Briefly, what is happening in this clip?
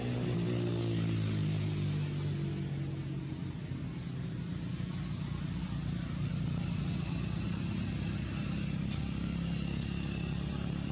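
A motor vehicle engine running with a steady low hum.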